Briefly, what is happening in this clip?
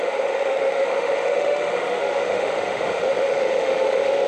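Model Irish A Class diesel locomotive's DCC sound decoder playing a diesel engine running steadily through the model's small onboard speaker.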